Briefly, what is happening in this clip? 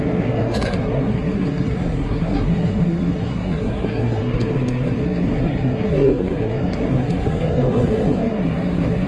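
Snowplow vehicle's engine running steadily.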